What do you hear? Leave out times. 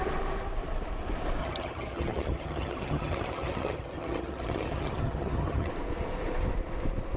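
Wind noise buffeting the microphone of a pocket camera while riding an electric bike, a steady low rush over road noise.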